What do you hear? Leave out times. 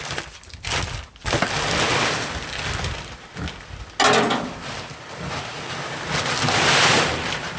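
Pigs grunting close by while dry feed is poured from a sack into a wooden bin. The grain rushes out in longer bursts.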